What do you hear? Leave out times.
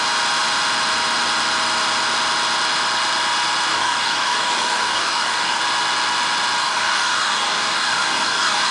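Steady high whine of a radio-controlled model plane's motor and propeller, heard from a camera riding on the plane in flight, over a rush of air noise.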